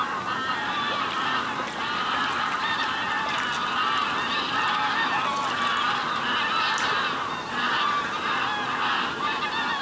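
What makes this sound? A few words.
goose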